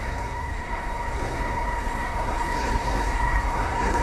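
Permobil M3 power wheelchair's electric recline actuator running as the backrest lowers: a faint, steady electric hum with a thin high whine, growing slowly louder.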